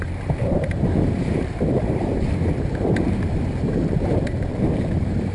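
Yamaha 70 hp outboard motor running steadily at trolling speed, about 1,200 RPM, under wind buffeting the microphone and choppy water against the hull of a small open-bow boat.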